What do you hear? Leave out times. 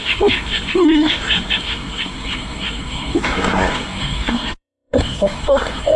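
Night chorus of frogs and insects at a flooded paddy: a steady, high pulsing chorus throughout.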